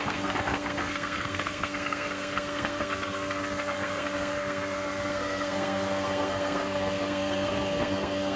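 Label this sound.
motorboat engine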